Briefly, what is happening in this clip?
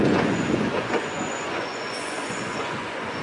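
A steam-hauled mixed goods train rolling past close by, its wagons' wheels clattering over the rail joints.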